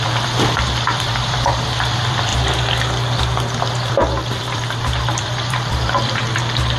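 French fries frying in a shallow pan of hot oil, a steady bubbling sizzle, as they are scooped out with a plastic slotted skimmer. Scattered sharp pops and taps run through it, the loudest about four seconds in, over a steady low hum.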